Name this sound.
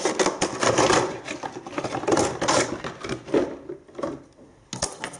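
plastic packaging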